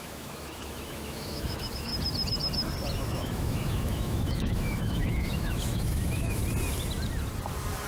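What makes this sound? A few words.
insect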